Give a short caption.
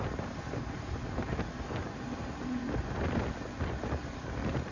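Speedboat running fast over open sea: engine noise under the constant hiss and splash of its wake, with wind buffeting the microphone.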